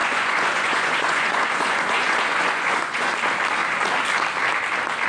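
Audience applauding: dense, steady clapping from many hands that stops near the end.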